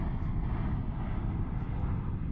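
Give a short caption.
An airplane flying low overhead.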